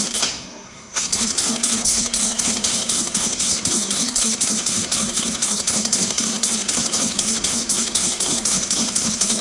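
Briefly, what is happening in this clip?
CNC brush tufting machine running, a fast, steady mechanical clatter as its tufting head punches bristle tufts into plastic toilet-brush heads.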